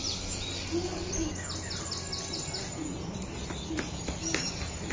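Songbirds chirping in two quick runs of high, falling notes over steady outdoor background noise, with a few short clicks near the end.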